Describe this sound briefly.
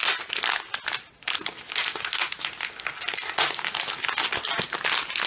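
Gift wrap and clear plastic packaging crinkling and tearing by hand as a small present is unwrapped, in quick irregular crackles with a few sharper snaps.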